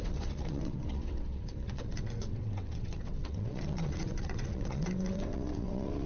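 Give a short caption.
Rally car engine heard from inside the cabin, driven hard on a gravel stage: the pitch climbs and drops again and again as it accelerates and shifts gear.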